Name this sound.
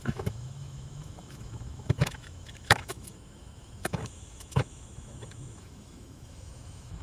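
tool handling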